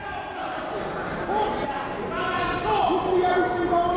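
Several voices talking and calling out in the background, echoing in a gymnasium, during a lull in play.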